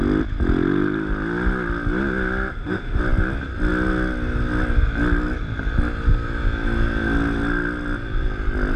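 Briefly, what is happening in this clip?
Dirt bike engine on a motocross track, revving up and falling back again and again as the rider accelerates and shifts, heard from the bike's onboard camera. Clattering knocks mark the bike jolting over the rough dirt.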